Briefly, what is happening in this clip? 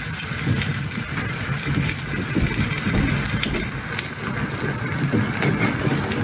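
Floured pork chops frying in foaming butter and rapeseed oil in a non-stick pan: a steady sizzle with many small crackles of spattering fat, the chops searing to take on colour.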